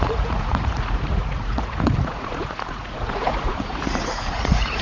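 Rain falling on a reservoir's surface, with wind rumbling on the microphone in the first couple of seconds and scattered sharp ticks, the loudest about two seconds in.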